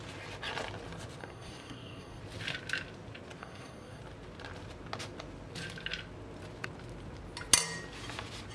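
A steel spoon scraping and clinking against a stainless steel bowl as it scoops out spiced puffed rice, with a few short scrapes and one sharp clank about seven and a half seconds in. The sound cuts off suddenly near the end.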